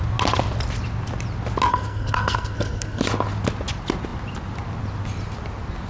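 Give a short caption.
A ball rally on a hard court.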